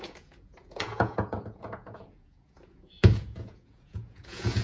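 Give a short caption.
Irregular taps, clicks and knocks of things being handled.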